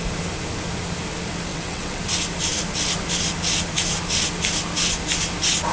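A run of short, even scraping strokes against a small plastic model-kit part, about three a second, starting about two seconds in and stopping just before the end.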